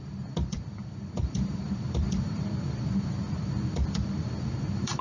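Light clicks at a computer, about five clusters, most of them quick pairs, over a faint steady electrical hum, as the presenter works the computer to advance the slide.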